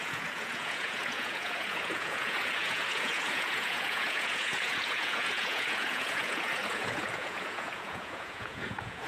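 Small rocky stream rushing over stones: a steady wash of running water that grows louder in the middle and eases off toward the end. A few short knocks sound near the end.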